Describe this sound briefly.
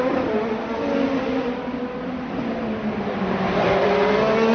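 Several IndyCar race cars with turbocharged V6 engines running past one after another, each engine note swelling and fading as the car goes by, its pitch rising and falling with the throttle and gear changes.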